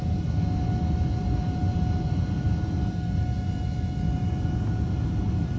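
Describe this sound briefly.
Twin GE90 turbofans of a Boeing 777-200LR at takeoff thrust, heard from inside the cabin: a steady, loud, deep rumble with an even, steady fan whine over it.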